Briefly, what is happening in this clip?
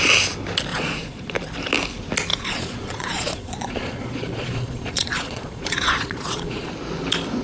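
Shaved ice frozen from sparkling water being bitten and chewed: crunching mouthfuls with many sharp little cracks.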